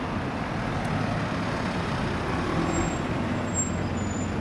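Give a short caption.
Steady traffic noise of a convoy of Mercedes-Benz Sprinter police vans and coaches driving slowly past, engines running and tyres on the road.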